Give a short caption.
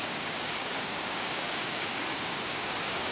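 Loud, steady rush of heavy whitewater churning in the Iguazu River near the falls.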